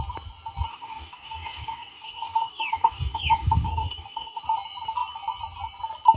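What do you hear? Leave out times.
Many bells on a grazing flock of sheep clinking together continuously.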